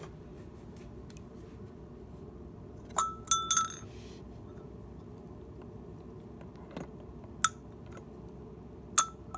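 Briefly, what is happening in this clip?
Copper cowbell-style bear bell shaken by hand, its clapper striking in short, bright clanks.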